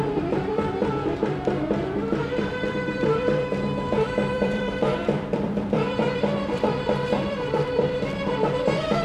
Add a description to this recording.
Every year around Christmas time all sorts of makeshift bands travel the city playing repetitive patterns (they pretend they are doing traditional rhythms or carols but far from the truth) and hoping for passers by and people living in apartment blocks to give them money. Recorded with Superlux S502 Stereo ORTF mic and a Zoom F8 recorder.